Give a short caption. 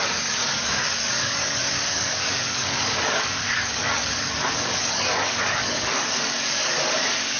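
Hot-water pressure washer running: a loud, steady hiss of the spray jet over a low, even hum.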